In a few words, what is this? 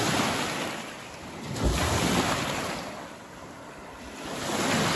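lake waves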